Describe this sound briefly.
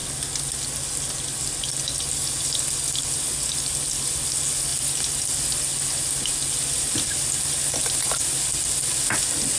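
Chopped onion sizzling as it hits hot oil in a nonstick wok.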